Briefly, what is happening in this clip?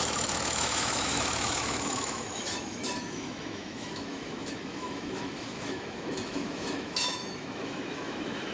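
Class 31 diesel locomotive 31108.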